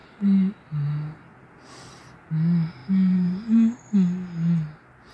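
A person humming a tune with closed lips in short notes, about eight in all, stepping up and down in pitch, in two phrases with a pause between them.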